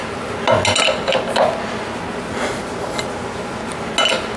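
Steel wrenches clinking against a harmonic balancer installer tool as they are shifted and refitted on its nut and stud, between turns that press the balancer onto a small-block Chevy crankshaft. About half a dozen quick metal clicks come about a second in, and a few more near the end.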